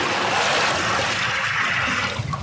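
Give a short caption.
Water rushing or gushing in two long stretches.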